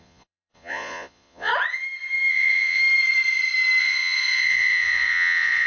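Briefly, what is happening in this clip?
A short sharp breath.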